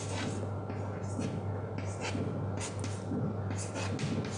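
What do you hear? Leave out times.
Chalk writing on a chalkboard.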